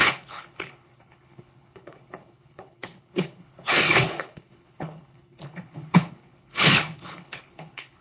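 Cordless 20V power driver running in three short bursts, about half a second each, near the start, about three and a half seconds in and about six and a half seconds in, driving screws into the pump's plastic top cover. Light clicks from handling the tool and screws come between the bursts.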